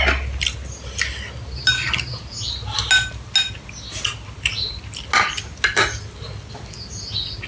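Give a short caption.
People eating at a table: chewing on moringa pods, with spoons clinking against ceramic bowls and plates.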